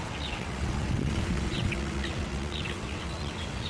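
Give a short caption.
Antique tractor engines running faintly at a distance, a steady low hum, while birds chirp often over it.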